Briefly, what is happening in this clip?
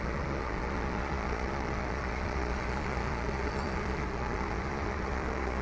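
Steady motor-vehicle engine and road noise with a constant low rumble.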